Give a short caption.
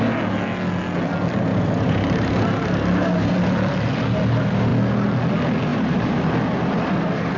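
Engines of several hobby-class race pickup trucks running hard around an oval track. The sound is a loud, continuous engine drone whose pitch rises and falls as the trucks pass.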